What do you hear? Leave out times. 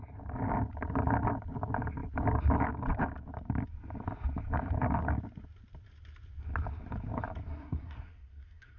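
Wind buffeting a head-mounted camera's microphone.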